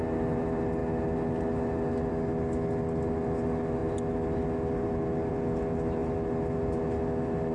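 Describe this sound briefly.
Jet airliner cabin noise in flight: a steady rush of air and turbofan engine hum heard through the cabin window.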